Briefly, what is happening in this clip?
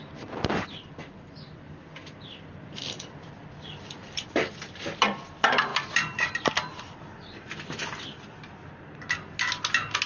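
Repeated bursts of metal clicking and clinking as a socket wrench loosens the 17 mm engine oil drain plug.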